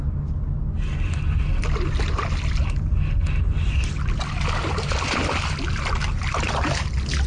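Hooked largemouth bass splashing in shallow water as it is reeled in to the bank. Irregular splashes come thickest past the middle, over a steady rumble of wind on the microphone.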